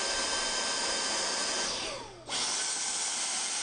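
Vacuum cleaner running steadily as its nozzle sucks dust out of a television's line output transformer cage. About two seconds in, the sound drops away with a falling whine and comes back abruptly half a second later.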